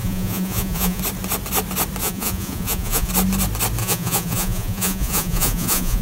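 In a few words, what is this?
pencil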